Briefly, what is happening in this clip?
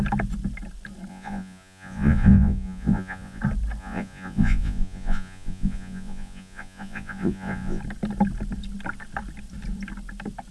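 Small Sabot sailing dinghy rocking at the shore: water slapping against the hull, with irregular knocks and clunks as the sailor shifts about the boat and handles its gear.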